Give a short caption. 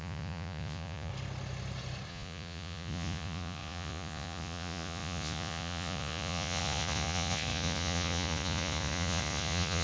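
Sonalika DI 750 tractor's diesel engine running steadily under load as it drags a land leveller through sand.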